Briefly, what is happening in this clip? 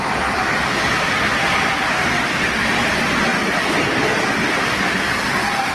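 Trenord Caravaggio double-deck electric train pulling away along the platform, its running noise fading.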